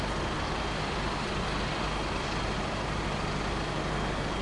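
Airbus A321-211's CFM56 jet engines at take-off thrust, heard from a distance as a steady rumble while the airliner accelerates down the runway.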